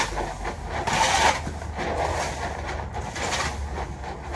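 Stable fork scraping and tossing straw bedding across a stall floor: rustling swishes about once a second, the loudest near the start, over a steady low rumble.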